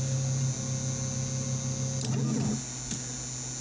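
Anet A8 3D printer homing its axes: stepper motors drive the print head and bed with a steady tone over a constant low hum. The tone stops a little after two seconds. A short rising-and-falling whir follows, then only the hum remains.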